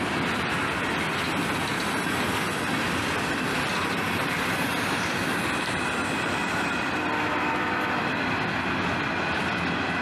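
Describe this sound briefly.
Freight cars of a mixed train rolling past close by, a steady rumble and rattle of steel wheels on the rails.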